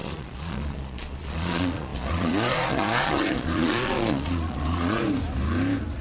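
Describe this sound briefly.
Formula Offroad unlimited-class buggy's race engine revving hard on a steep dirt hill climb. The revs hold steady briefly.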